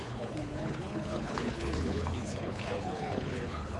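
Distant voices of players and spectators at a baseball field, several people talking and calling out at once with no clear words, over a low steady hum.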